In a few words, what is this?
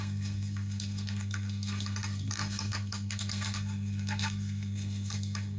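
handling noise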